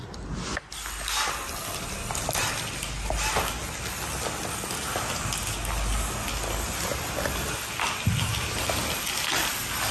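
Small motor-driven mechanism of a cardboard model tractor running, with irregular clicking and rattling over a steady low hum.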